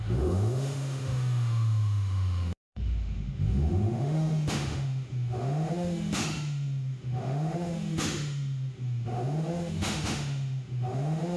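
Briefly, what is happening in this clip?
BMW B48 2.0-litre turbocharged four-cylinder with a large top-mount turbo, being free-revved in Park. There are a few single blips first.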